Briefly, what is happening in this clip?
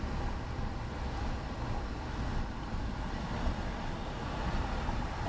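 Road and engine noise heard from inside a car's cabin as it drives slowly through city traffic: a steady low rumble with a hiss.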